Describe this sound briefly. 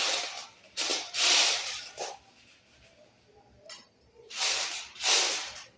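Dried chickpeas swept and stirred by hand across a metal tray while being sorted before cooking.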